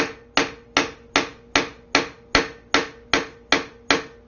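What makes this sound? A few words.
hammer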